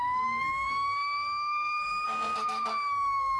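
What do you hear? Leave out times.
Fire engine siren on a wail.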